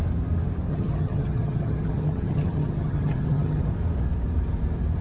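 Four-wheel drive cruising along beach sand, a steady low drone of engine and tyre noise heard from inside the cabin.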